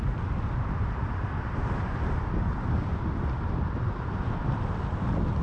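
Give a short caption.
A car driving: a steady low rumble of road and wind noise.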